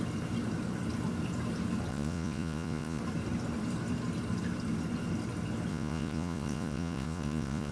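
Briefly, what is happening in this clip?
Reef aquarium water circulating steadily, with a constant low hum and a few faint steady tones under it from the tank's pumps.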